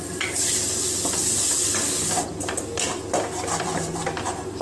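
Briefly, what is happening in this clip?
Egg sizzling in a pan of fried onion-tomato masala.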